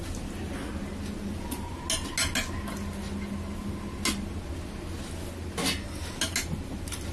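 Metal spoons and forks clinking against plates and a serving dish as food is served and eaten: about seven sharp clinks, several in quick pairs.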